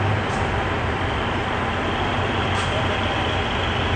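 GE diesel-electric locomotives running with a steady low engine rumble as a passenger train pulls into the station. Two brief high hisses, about half a second in and near three seconds, are typical of air released from the brakes.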